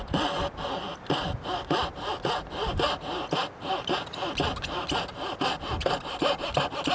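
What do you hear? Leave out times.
Coping saw with a thin blade cutting by hand through MDF baseboard along a cope line.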